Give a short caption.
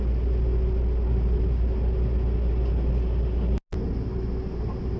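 Seibu Laview limited-express train running, heard from inside the passenger cabin.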